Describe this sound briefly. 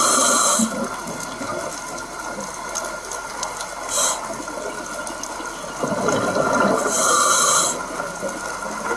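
Scuba diver breathing through a regulator underwater.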